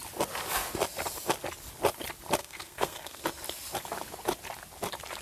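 Close-up chewing of crunchy boiled pig offal: an irregular run of crisp crunches, several a second.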